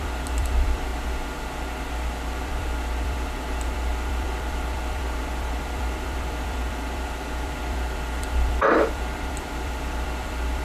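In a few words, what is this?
clicks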